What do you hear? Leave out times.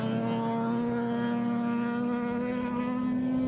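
Racing car engines running hard at high revs.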